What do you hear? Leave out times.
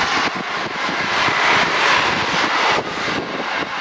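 Ambulance two-tone siren alternating between a high and a low note, over the noise of passing road traffic.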